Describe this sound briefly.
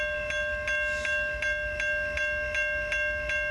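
A railroad grade-crossing bell rings steadily.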